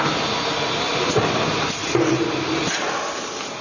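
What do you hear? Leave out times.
5-gallon bottle rinsing-filling-capping machine running: a steady spraying hiss.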